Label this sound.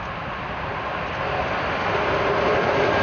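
freight train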